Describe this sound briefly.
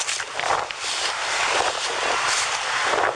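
Rustling and knocking of a body-worn camera as its wearer walks, over a loud steady hiss of outdoor noise.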